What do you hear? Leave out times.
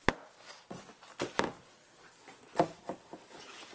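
Cardboard packaging being handled.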